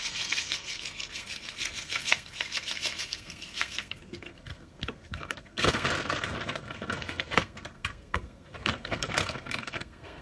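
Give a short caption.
Food-prep handling sounds: a few light, separate knocks of fruit pieces and a wooden spoon against a wooden bowl.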